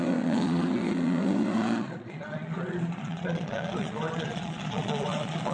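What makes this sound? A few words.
car engine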